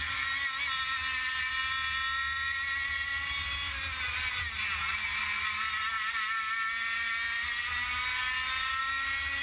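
100cc two-stroke kart engine at racing revs, its pitch climbing steadily along the straights and dropping sharply about four and a half seconds in and again near the end as the driver lifts off for corners. A strong low rumble runs underneath.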